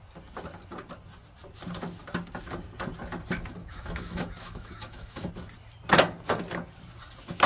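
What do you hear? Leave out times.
Plastic shift-lever console being worked off a lawn tractor's fender: a run of small clicks and rattles.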